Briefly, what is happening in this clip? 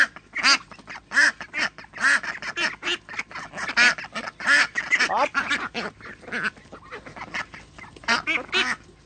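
A flock of young runner ducks calling and quacking continually in overlapping, excited calls while they snatch at food held out by hand.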